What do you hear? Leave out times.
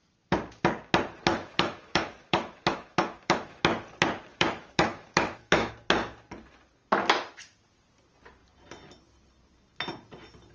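Hammer blows knocking the old wooden handle out of the eye of a rusty axe head held in a bench vise.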